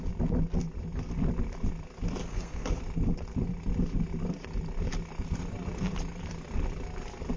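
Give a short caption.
Mountain bike being pushed on foot up a steep, rocky dirt climb: irregular knocks and rattles from the bike and camera, with shoes scuffing on loose dirt and stones.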